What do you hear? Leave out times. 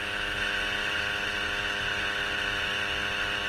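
Derbi Senda 50's two-stroke single-cylinder engine pulling through the gears.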